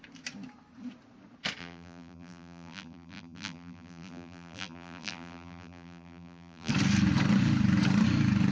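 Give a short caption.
A few sharp clicks.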